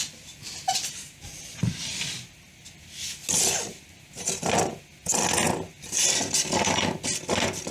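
Hands handling a small plastic Wi-Fi smart plug on a wooden desk: a few light clicks, then from about halfway a run of irregular rubbing and scraping noises.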